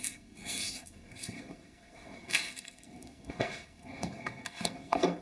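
Small die-cut paper scraps being swept by hand across a craft mat: soft scattered rustles and light taps. A louder cluster of rustling and clatter from handling comes near the end.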